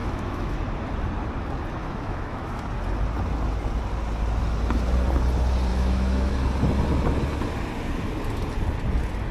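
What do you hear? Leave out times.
Car traffic on the road alongside, mixed with wind rumbling on the microphone.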